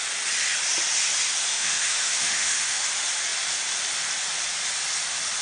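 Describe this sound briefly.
Seasoned beef steaks sizzling steadily in a hot frying pan as they are laid in with tongs and begin to sear.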